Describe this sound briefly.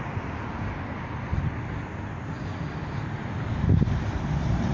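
Road traffic passing through an intersection.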